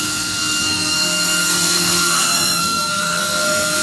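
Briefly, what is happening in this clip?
Small electric RC helicopter (cHP 120 B, 120-size, on a 2S battery) flying circuits.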